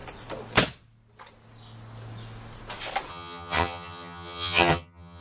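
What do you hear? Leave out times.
Power drill driving screws into wood.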